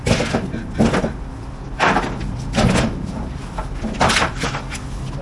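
A series of sharp knocks and bangs, about five at uneven intervals, the loudest about two seconds in.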